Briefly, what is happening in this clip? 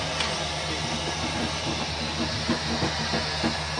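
Steady hiss of steam from a standing Victorian Railways K-class steam locomotive, K153, with a low steady hum underneath.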